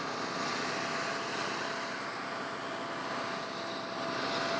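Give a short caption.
Rotary floor machine (the kind used to buff store floors) sanding down a patched hardcourt tennis court, powered by a portable generator: a steady grinding noise with a constant hum.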